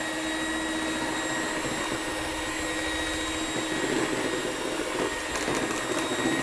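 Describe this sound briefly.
Electric hand mixer running steadily with its beaters in a pot, a constant motor whine.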